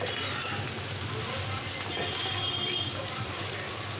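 Strips of carrot, radish and green chilli sizzling steadily as they fry in a metal kadai, stirred with a spatula that scrapes against the pan now and then.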